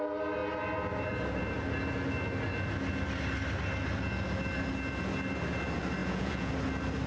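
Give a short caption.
A passenger train's multi-tone air horn blowing a series of long blasts that run almost into one another, over the low rumble of the diesel locomotive and the train on the rails.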